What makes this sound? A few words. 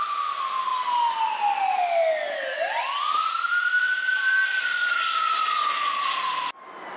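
siren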